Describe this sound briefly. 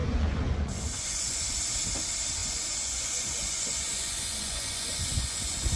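Narrow-gauge forestry steam train: a low rumble with scattered clicks.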